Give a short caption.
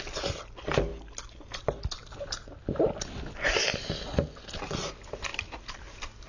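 A person biting and chewing a tomahawk steak, with many irregular short wet clicks and crunches of eating throughout.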